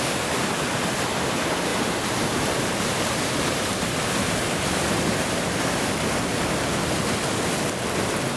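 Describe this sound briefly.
Ocean surf breaking and rushing up the shore in a steady, loud wash of white water.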